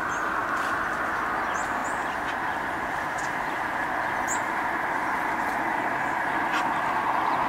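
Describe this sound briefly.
A steady, even background rush with no clear pitch, and a few faint, short, high bird chirps scattered through it.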